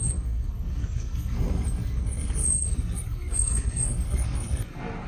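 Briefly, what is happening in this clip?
Open safari jeep driving along a rough dirt track: a steady low engine and road rumble.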